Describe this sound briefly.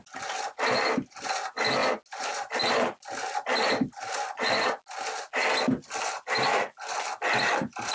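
Turning tool cutting wood on a homemade foot-powered lathe.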